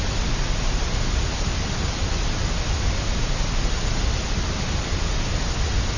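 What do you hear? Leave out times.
Steady white noise: an even, unchanging hiss with a low rumble underneath.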